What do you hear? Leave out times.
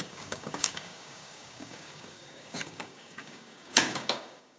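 A door being handled, its knob turned and the door pushed: a series of sharp knocks and clatters.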